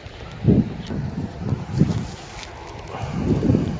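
Gloved fingers rubbing dirt off a thin dug-up coin: faint, irregular soft scuffs and low muffled knocks close to the microphone.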